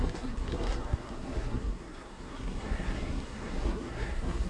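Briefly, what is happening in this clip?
Wind buffeting the camera microphone and tyres rolling on dirt as a mountain bike descends at speed, with irregular knocks and rattles from the bike over rough ground.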